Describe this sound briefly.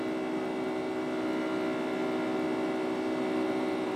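Boeing 757-200 jet engines at climb thrust heard from inside the cabin during takeoff and initial climb: a steady drone with several held tones over a rushing noise, slowly growing louder.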